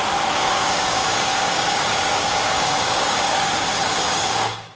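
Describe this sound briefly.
Two cordless impact drivers, a Stanley Fatmax and a Craftsman, running together at full speed into a wooden beam, making a loud, steady hammering rattle.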